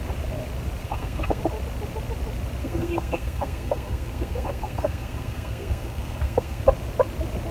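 A small flock of hens clucking quietly, short scattered clucks one after another, over a low steady rumble.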